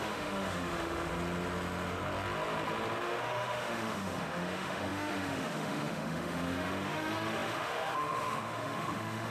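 Electric juicer's motor running while juicing carrots, a steady hum whose pitch sags and recovers several times as the load changes.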